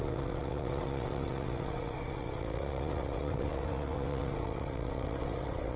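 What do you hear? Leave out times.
Single-cylinder Kawasaki KLX dual-sport motorcycle engine pulling steadily in first gear up a steep, rocky mountain track, its note holding nearly constant. A few sharp knocks stand out.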